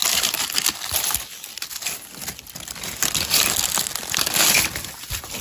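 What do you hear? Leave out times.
Dry leaf litter crackling and rustling under feet and hands in irregular bursts, as someone moves through it searching for mushrooms.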